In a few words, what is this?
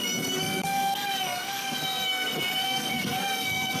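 power tool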